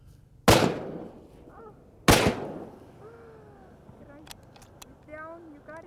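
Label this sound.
rifle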